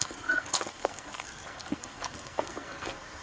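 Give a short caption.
Close-miked chewing and wet mouth clicks as a person eats rice and vegetables by hand: an irregular string of short smacks and clicks.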